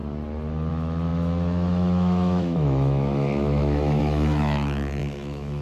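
Bajaj Pulsar 150's single-cylinder engine through an aftermarket SC Project exhaust, riding under acceleration: the pitch climbs, drops sharply about two and a half seconds in at an upshift, climbs again, then eases back near the end.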